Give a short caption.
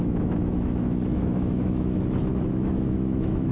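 A 125 cc single-cylinder commuter motorcycle engine running steadily while the bike picks up speed at about 80 to 90 km/h, heard from the rider's seat, with wind rushing over the microphone.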